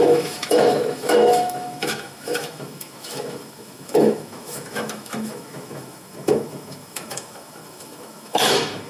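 A hard-drive tray being pushed and seated into a server's front drive cage: scattered sharp clicks and knocks, the loudest near the end.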